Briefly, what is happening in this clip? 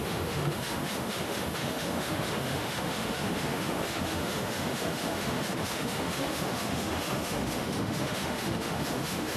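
Loud running noise in the cab of a working 1909 steam locomotive, the engine and the wheels on the rails making a steady din.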